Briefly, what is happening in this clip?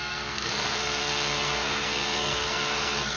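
Loud, steady power-tool and machinery noise from stone being stripped off a masonry tower.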